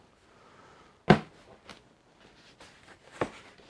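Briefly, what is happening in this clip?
Cardboard boxes being handled and set down on a tabletop: four dull knocks.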